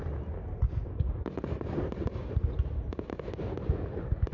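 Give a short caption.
Fireworks display at full intensity: a dense, continuous barrage of rapid bangs and crackles over a steady low rumble.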